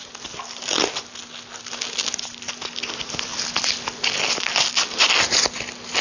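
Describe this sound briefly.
Nylon hook-and-loop strap of a practice CAT tourniquet being handled as it is wrapped around an upper arm and pulled tight.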